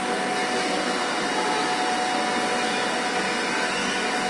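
Quadcopter drone's motors and propellers whirring steadily: an even rushing hiss with a constant whine on top.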